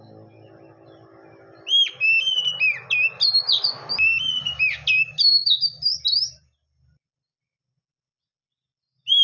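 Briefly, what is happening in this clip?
Male Oriental magpie-robin singing loudly in five bursts of quick, varied whistles that rise and fall, with short silent pauses between the phrases.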